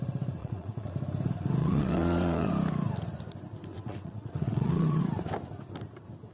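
Motorcycle engine running, revving up and easing off twice, with the peaks about two and five seconds in.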